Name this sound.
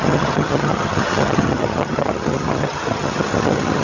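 wind noise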